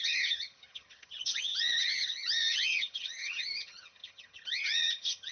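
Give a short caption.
Cockatiels chirping and calling: a busy stream of short rising and falling chirps, many in quick succession, broken by a few brief lulls.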